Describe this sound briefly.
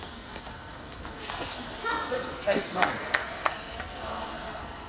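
Table tennis rally: the plastic ball cracking off rubber-faced paddles and bouncing on the table in a string of sharp clicks.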